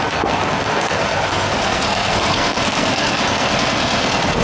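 Volkswagen Type 2 bus engine idling steadily, with a few light footsteps on pavement. Near the end the engine sound grows louder and fuller.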